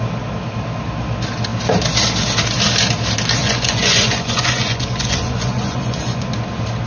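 A sheet of parchment paper crinkling and rustling as it is handled and smoothed flat, with a few sharp crackles before it settles to a faint rustle.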